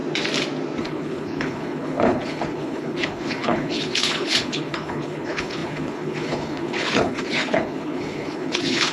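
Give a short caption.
A clear plastic food wrapper crinkling in irregular bursts while cookie dough is handled and pressed into a metal muffin tin. Light taps on the counter and tin.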